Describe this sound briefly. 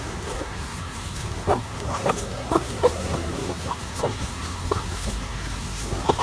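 A flock of pullets clucking while they forage, many short clucks scattered through.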